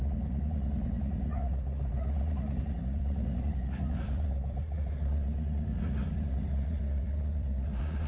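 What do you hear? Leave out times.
Harley-Davidson motorcycle's V-twin engine running steadily while the bike is ridden.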